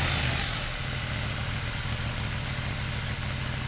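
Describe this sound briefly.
KTM 790 Duke's 799 cc LC8c parallel-twin engine through its stock exhaust, heard from onboard while riding, the engine note rising and falling with throttle and gear changes.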